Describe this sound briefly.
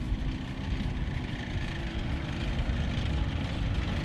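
WWII armoured vehicles, a tank and a half-track, roaring past over a dusty dirt track: a heavy engine rumble whose pitch rises and falls as they speed up and slow down, with a rough clatter over it.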